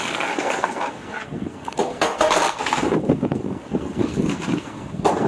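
Irregular knocks and crunching as a Labrador plays with a hard cylindrical roll on a concrete floor.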